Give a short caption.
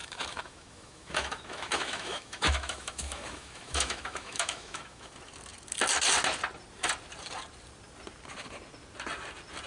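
Irregular light clicks and clinks, with a few short rustling swishes, of small objects being handled.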